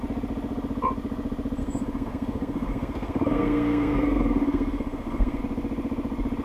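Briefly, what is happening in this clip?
Dirt bike engine running while riding a dirt road.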